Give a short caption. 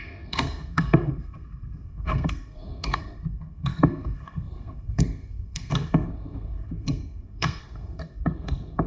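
Irregular clicks, taps and light knocks of small metal hardware, a bracket, screw and hex key, being handled and fitted against a hard plastic part, with a few sharper knocks among them.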